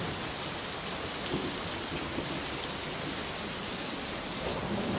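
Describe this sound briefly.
Heavy rain falling steadily and splashing on a wet surface.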